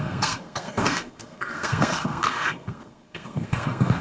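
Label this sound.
rustling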